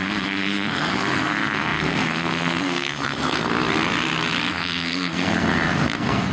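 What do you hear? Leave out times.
MX1-class motocross bike engines racing on a dirt track, revving up and dropping back again and again as the riders work the throttle and change gear.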